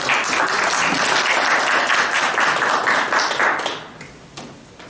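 Audience applauding. The applause dies away about four seconds in.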